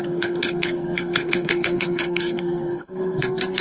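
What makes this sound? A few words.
food cutting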